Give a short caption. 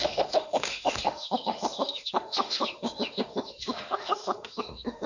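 A mother hen clucking to her brood in a quick, steady run of short clucks, with newly hatched chicks peeping over it in thin, high, falling chirps.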